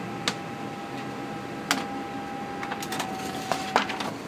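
HP Color LaserJet 2600n laser printer running as a page feeds out: a steady motor whine with a few sharp clicks from the mechanism, the whine stopping about four seconds in.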